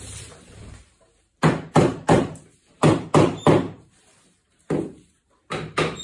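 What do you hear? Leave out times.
Sharp knocks on a wooden chair frame as the back rail of an oak chair is tapped and pressed down onto its freshly glued spindles, in short clusters, the loudest a quick run of about five knocks late on, with softer rubbing and handling between. The rail is not seating fully: the glue is starting to dry.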